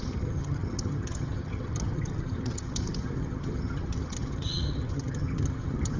Muzej norosti, Museum des Wahnsinns, courtyard, Trate, Slovenia - rain, frontside